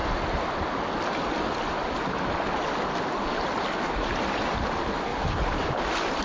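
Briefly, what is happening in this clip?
Rushing whitewater of a class II river rapid, a steady hiss around the kayak, with occasional gusts of wind buffeting the microphone.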